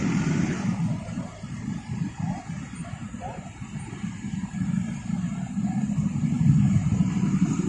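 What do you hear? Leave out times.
Many small motorcycle and scooter engines running and pulling away together in dense, slow traffic.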